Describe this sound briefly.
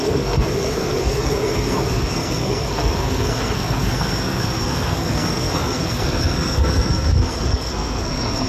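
Insects, crickets by the sound of it, chirring steadily at one high pitch.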